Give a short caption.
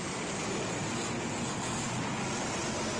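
Several Monster Jam monster trucks' supercharged V8 engines running and revving together, loud and continuous, with a few rising revs.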